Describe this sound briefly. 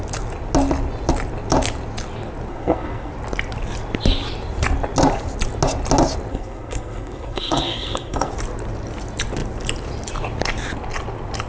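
A person chewing rice and curry close to the microphone, with wet lip-smacking and many irregular sharp mouth clicks.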